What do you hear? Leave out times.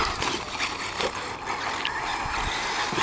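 Electric 1/8-scale RC buggies with brushless motors driving on a dirt track.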